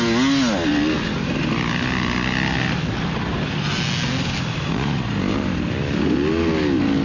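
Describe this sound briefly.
Motocross dirt bike engine at racing speed, its pitch rising and falling again and again as the throttle is opened and shut over jumps and through gear changes, with a dense low rumble underneath.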